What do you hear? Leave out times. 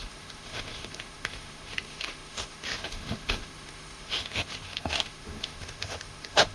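Kitchen knife filleting a small char on a cutting board: irregular soft clicks, taps and scrapes as the blade works along the backbone and separates the fillets.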